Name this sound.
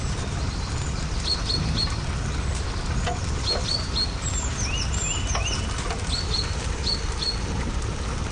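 bird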